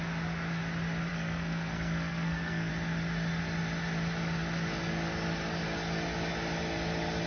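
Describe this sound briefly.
Sawmill machinery running, a steady motor hum over a broad wash of mechanical noise.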